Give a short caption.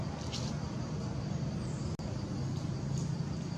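Steady outdoor background noise, a continuous low rumble with a few faint ticks.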